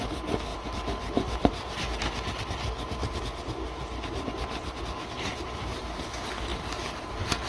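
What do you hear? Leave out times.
A paper towel wetted with isopropyl alcohol is scrubbed back and forth over an ESC circuit board, a steady fast scratchy rubbing as thermal paste is wiped off.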